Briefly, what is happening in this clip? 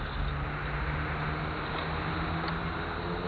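Steady low hum of a motor vehicle's engine.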